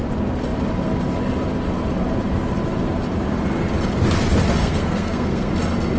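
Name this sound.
bus engine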